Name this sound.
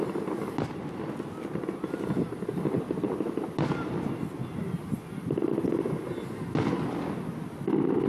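fireworks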